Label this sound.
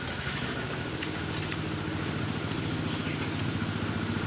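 engine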